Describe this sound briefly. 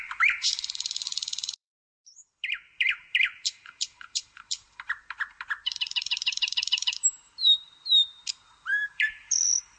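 Nightingale singing in separate phrases: rapid runs of repeated clicks and whistled notes that build into dense, buzzy rattling trills, with short silent pauses between phrases.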